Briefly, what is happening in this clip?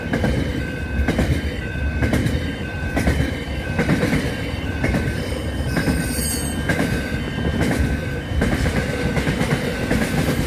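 Freight train's container wagons rolling past close by: a steady rumble of steel wheels with a regular clickety-clack over the rail joints. A thin high wheel squeal comes and goes.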